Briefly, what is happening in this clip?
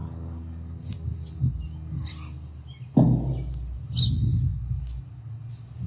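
A kettlebell swing being performed.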